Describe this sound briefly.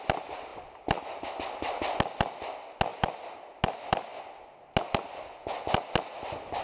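Rapid pistol fire from a compensated .38 Super STI open-division race gun: dozens of sharp shots in fast pairs and strings, with short breaks between strings.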